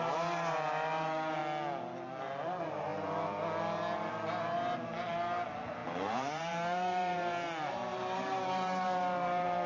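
Two-stroke 115 cc racing motorcycles accelerating hard past through a corner, several engines overlapping. Engine pitch climbs sharply at the start as two bikes go by, and again about six seconds in as another follows, then holds high.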